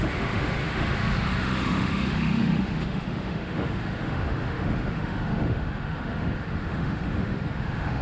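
Steady engine and road noise of a moving motorcycle, with wind noise on the microphone.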